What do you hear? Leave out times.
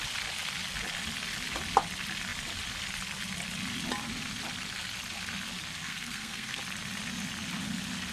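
Small pieces of eel coated in pounded garlic and galangal sizzling steadily as they deep-fry in hot oil in a wok. A metal spatula stirs them.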